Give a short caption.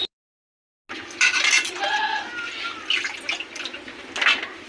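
Short animal calls, a few times, mixed with sharp knocks and clinks of metal pots, plates and bowls being handled.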